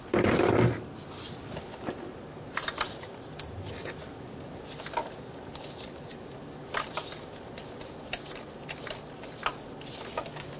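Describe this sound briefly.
Hand ratchet clicking as a spark plug is backed out with a 16 mm spark plug socket on an extension.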